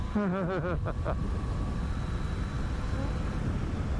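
Steady low rumble of a Yamaha Tracer 900 GT's three-cylinder engine with wind and road noise, cruising at a constant speed. A person laughs during the first second or so.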